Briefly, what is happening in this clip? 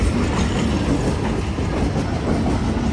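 Pakistan Railways diesel-hauled express passenger train running through a station at speed.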